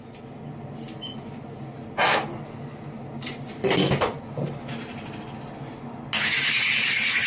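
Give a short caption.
The edge of a white tile being hand-filed on a grey abrasive block, a continuous gritty rasp as the edge is rounded over.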